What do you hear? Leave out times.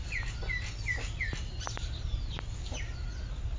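Raw banana and onion being cut and peeled against a bonti, a curved blade fixed upright for cutting while sitting on the floor.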